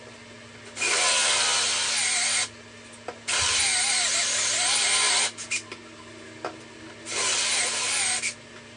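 Cordless drill with a diamond hole bit boring through stone tile, running in three spells of about one and a half, two and a half and one second, with a wavering pitch, plus a short burst at the very end.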